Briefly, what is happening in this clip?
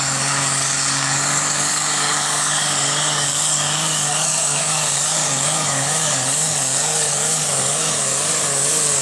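Diesel farm tractor engine running flat out as it pulls a weight sled.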